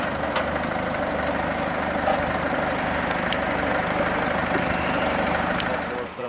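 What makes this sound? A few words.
car engine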